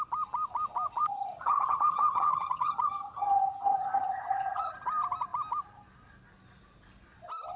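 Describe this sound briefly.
Zebra dove (perkutut) singing: phrase after phrase of quick, rolling staccato coos, with short pauses between the phrases.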